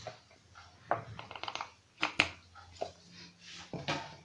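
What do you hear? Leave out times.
Stainless-steel mixer-grinder jar knocking against a plate as ground biscuit powder is tipped out: a few sharp clinks and taps.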